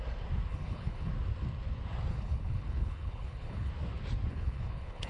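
Wind buffeting the microphone of a camera on a moving bicycle, a steady low rumble. Two short clicks come a little over four and a half seconds in.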